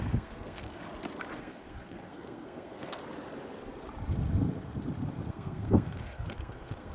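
Wind rumbling on the microphone, heavier in the second half, with a thin high chirping that comes and goes in short pulses and a few light clicks.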